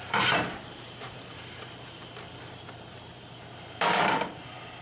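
Two brief, loud handling noises, about three and a half seconds apart, over a low steady hum.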